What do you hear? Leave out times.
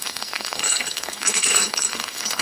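Steel chain and weight plates clinking and rattling as the counterweight is handled.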